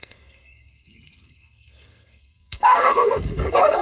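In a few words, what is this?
dog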